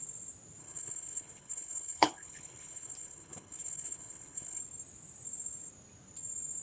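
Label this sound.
insect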